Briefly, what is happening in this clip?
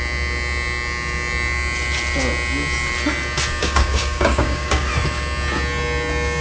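Electric hair clippers running with a steady buzz.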